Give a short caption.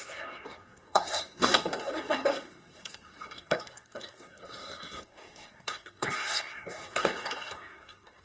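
Metal spoon scraping and clinking against a thin gold-coloured aluminium ramen pot as the last broth is scooped out, in irregular clinks and scrapes.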